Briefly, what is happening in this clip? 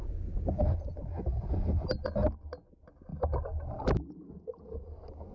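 Uneven low rumble with scattered short knocks and clicks.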